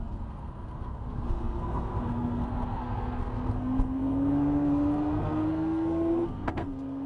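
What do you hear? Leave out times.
Audi B5 RS4's twin-turbo V6 under hard acceleration on track, heard from inside the car: the engine note climbs steadily in several long pulls, each ended by a quick gear change that drops the pitch.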